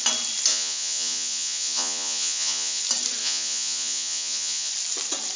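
Chopped onions sizzling steadily in hot oil in a small kadhai, stirred with a spatula that scrapes and taps against the pan several times.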